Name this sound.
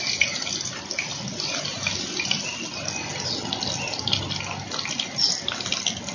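frying oil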